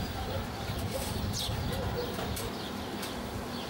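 Outdoor birds calling: a few short, high chirps that fall in pitch, about a second apart, over a low rumble.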